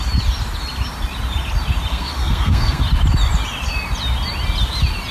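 Wind buffeting the microphone in uneven low gusts, loudest around the middle, with small birds chirping and singing throughout in the background.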